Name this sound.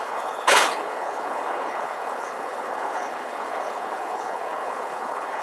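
ambient noise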